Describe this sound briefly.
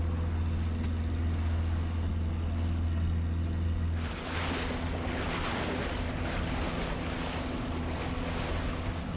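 Outboard motor of a small motorboat running at a steady cruising speed, with wind and hissing spray over the hull.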